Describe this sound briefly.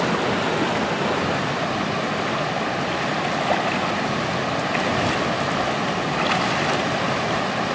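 Steady rushing of a shallow river flowing over rocks, with a few brief faint taps.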